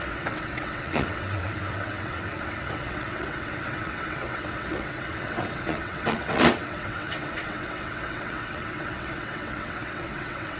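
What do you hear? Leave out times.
Steady hum of an aquarium air pump, with a few sharp knocks.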